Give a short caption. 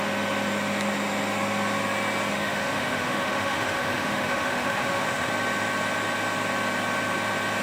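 A large engine running steadily at a constant idle, with a steady whine over it.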